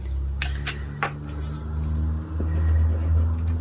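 Hands sliding and handling sheets of card stock on a craft mat: a low rubbing rumble with a few light clicks and taps.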